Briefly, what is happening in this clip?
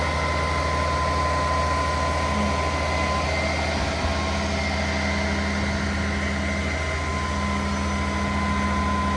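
Heavy diesel truck engine running with a steady low drone and a thin steady whine, its pitch shifting a little now and then.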